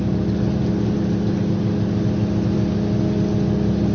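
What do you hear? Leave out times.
A fishing boat's engine running steadily with an even drone.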